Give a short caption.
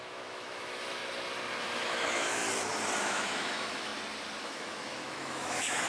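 Heavy diesel trucks and other road traffic on a steep uphill grade.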